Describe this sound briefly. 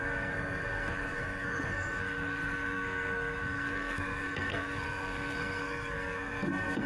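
Hot-air rework station running steadily while a suspect MOSFET is desoldered from a laptop motherboard: a constant hum with a high whine on top, broken by a few light clicks.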